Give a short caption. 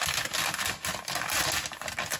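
Baking paper crinkling and rustling under hands folding the edge of a buttery shortcrust dough, in uneven crackly spells broken by short pauses.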